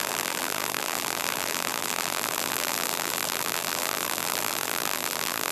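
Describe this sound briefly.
Heavy rain falling steadily, a dense even hiss that does not let up.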